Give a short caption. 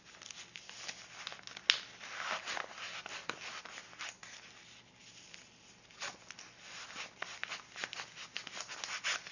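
A stack of US paper bills ($50s and $20s) being handled close up: crinkling, rubbing and flipping at an irregular pace, with sharp crisp snaps now and then.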